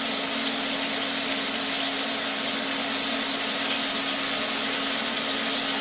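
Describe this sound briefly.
Diced chicken frying in an oiled skillet on an induction cooktop at high heat, browning, with a steady even sizzle. A steady low hum runs beneath it.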